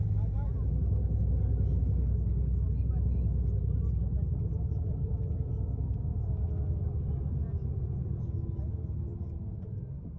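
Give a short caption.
Crowd of passengers talking over one another while pushing to board a city bus.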